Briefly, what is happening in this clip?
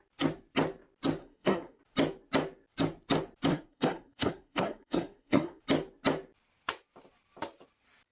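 Four-prong stitching chisel struck repeatedly with a mallet, punching a row of stitching holes through a strip of leather on a punching board.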